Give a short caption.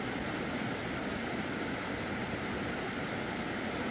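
Steady, unbroken rush of water falling over a waterfall.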